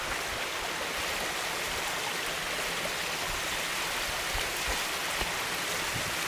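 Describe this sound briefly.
Steady rushing water of McWay Creek where it spills over McWay Falls.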